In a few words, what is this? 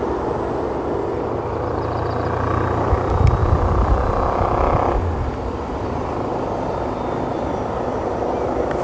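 RC aircraft motor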